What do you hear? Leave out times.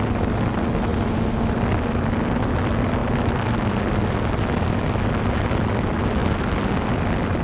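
Motors and propellers of an FPV drone in flight, heard loud and close through the drone's own camera: a steady, unbroken noise with a constant low hum.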